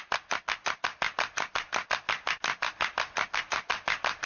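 A fast, even series of short, sharp percussive taps, about five a second, growing steadily louder: a percussion build-up in a hip-hop track's intro.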